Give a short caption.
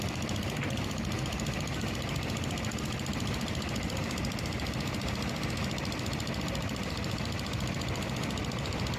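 Inboard engines of wooden fishing boats running as the boats motor in, a steady rapid knocking.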